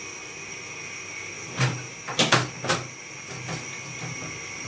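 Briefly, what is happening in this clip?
Hard plastic parts of an air conditioner's indoor unit knocking and clattering as they are handled and taken apart.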